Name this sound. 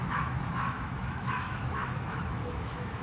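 dog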